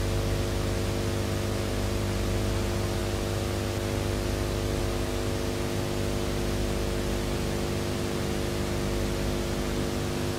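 Steady electrical mains hum with constant hiss, the empty soundtrack of a silent film transfer; no sound from the yacht or sea is heard.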